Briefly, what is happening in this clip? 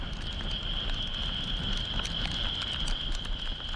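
Wind and water rushing past a windsurfer's board-mounted camera as the board picks up to planing speed in a hail squall, with a dense crackling patter of hail and rain.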